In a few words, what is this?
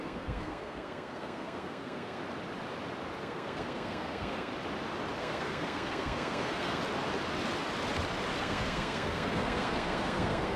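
river rapids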